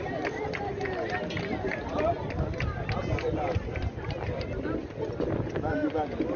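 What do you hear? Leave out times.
Several voices talking and calling over one another, with scattered sharp clicks and a low steady rumble underneath.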